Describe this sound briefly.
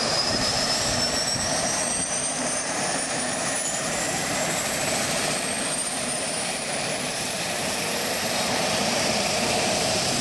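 Pilatus PC-9 turboprop engines starting up on the ground.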